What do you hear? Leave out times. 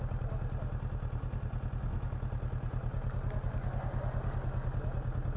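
Kawasaki Versys 650's parallel-twin engine idling steadily, with an even low pulse.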